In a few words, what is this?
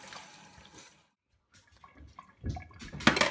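tap water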